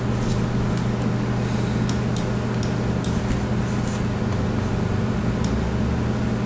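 A computer mouse clicking a dozen or so times at uneven intervals while sliders are adjusted, over a steady low electrical hum.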